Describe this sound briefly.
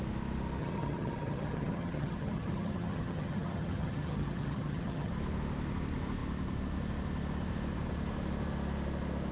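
Go-kart engine running at speed, heard from onboard the kart, its pitch rising and falling gently as it laps the track.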